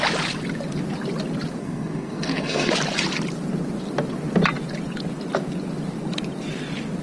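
Water splashing beside a plastic fishing kayak as a hooked lingcod is brought to the landing net, in two splashy bursts, followed by a few sharp knocks.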